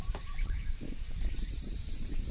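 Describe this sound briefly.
Steady high-pitched drone of insects, with a low rumble underneath and a few faint clicks.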